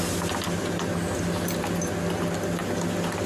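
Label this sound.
clicking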